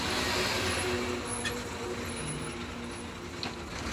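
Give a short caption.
Diesel bus engine running with road and wind noise, heard from inside the cab at highway speed, with a few short sharp knocks from the bus body.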